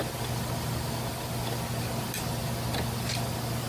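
A few faint, scattered clicks as the flywheel of a Mitsubishi TV43 brush-cutter engine is turned by hand, an engine whose piston had stuck and would not pull, over a steady low hum.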